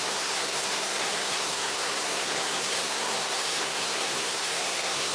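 Mountain waterfall cascading over rocks into a stream: a loud, steady rush of water, mostly high hiss with little low rumble.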